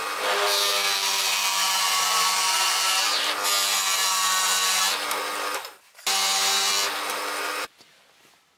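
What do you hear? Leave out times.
Electric power tools cutting wood: a plunge router runs in two short stretches.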